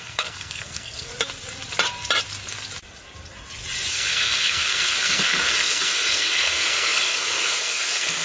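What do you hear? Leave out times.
Chicken pieces frying in a hot pan. A run of sharp clinks and knocks comes first.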